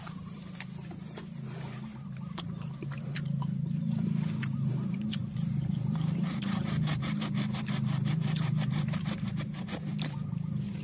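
A hand tool scrapes and clicks against soil and roots at the base of a tree as it is dug around. There are scattered ticks, then a fast run of clicks in the second half. A steady low engine-like hum runs underneath and is the loudest sound.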